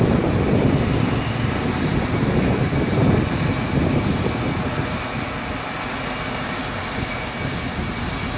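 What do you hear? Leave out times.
Taxiing Boeing 777 airliner's jet engines running at low power, a steady rumble mixed with road traffic noise.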